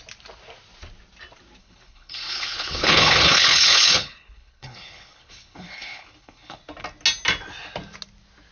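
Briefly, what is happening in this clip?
Cordless impact tool driving the bolts of a rear cradle brace into a car's subframe, in three runs.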